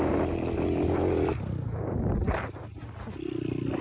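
Single-cylinder four-stroke pit bike engine running at a steady pitch, easing off about one and a half seconds in with a short thump in the lull, then coming back on about three seconds in.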